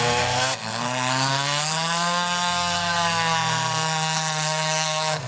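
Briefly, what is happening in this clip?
Several demolition derby car engines revving at once, their pitch repeatedly rising and falling as the cars accelerate and back off.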